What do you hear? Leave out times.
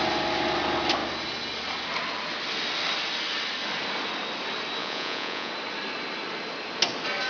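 Vacuum membrane press running in its pressing cycle.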